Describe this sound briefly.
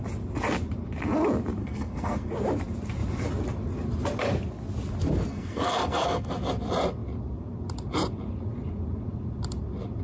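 Zipper on a fabric backpack being pulled in several short strokes, with rustling and a dull knock as things are packed into it.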